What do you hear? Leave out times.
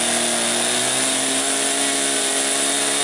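SuperTigre X25 4 cc two-stroke glow engine running, freshly started after many years unused and still warming up. It holds a steady buzzing speed.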